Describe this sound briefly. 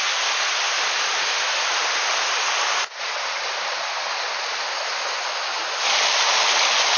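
Waterfall water rushing steadily down and over rock slabs.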